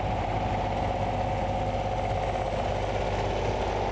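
Modified pulling tractor's supercharged Brad Anderson engine idling steadily.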